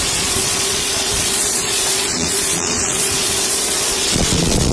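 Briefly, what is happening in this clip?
Kärcher home pressure washer spraying a high-pressure water jet in a steady hiss, with a steady hum underneath.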